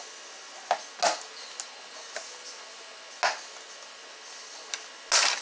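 Scattered sharp clicks and crackles of stiff clear plastic packaging being handled and pried open around a costume machete, with quiet between them. The loudest cluster of clicks comes near the end.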